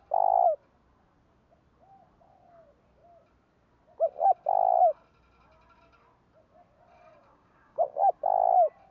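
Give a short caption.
Spotted dove cooing.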